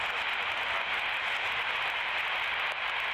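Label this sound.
radio static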